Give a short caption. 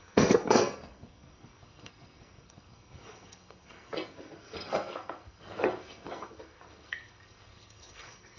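Stone Clovis preform being worked with a small hand-held punch.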